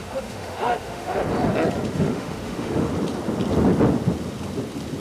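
A loud rumbling, rushing noise that swells and fades in irregular waves, growing louder about a second in.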